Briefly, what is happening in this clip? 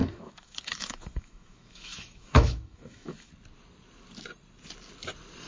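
A knife cutting a flounder's head off on a cleaning table, with scattered sharp knocks and crunches.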